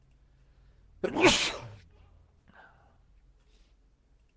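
A person sneezing once, loudly, about one and a half seconds in.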